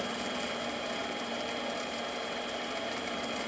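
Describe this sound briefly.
Mini lathe running steadily under a facing cut on 1018 mild steel: an even motor and gear whine with the hiss of the tool cutting, chips flying off the work.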